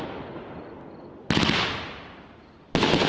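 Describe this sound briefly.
A 16-shot 500-gram consumer fireworks cake (Heavyweight Fireworks Ariel Gold) firing shot after shot.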